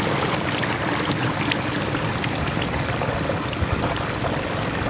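Water trickling and sloshing steadily as hands move through a net of small fish and green plant matter sitting in shallow water. A few faint ticks and splashes are heard over it.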